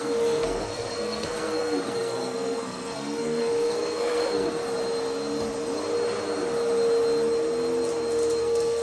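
Bagless upright vacuum cleaner running while being pushed back and forth over a rug. A steady motor whine sits over lower tones that dip and rise about every second and a half.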